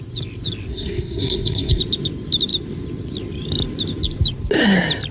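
Small birds chirping and trilling in quick, high runs of notes, as a garden ambience. A louder, short falling cry comes about four and a half seconds in.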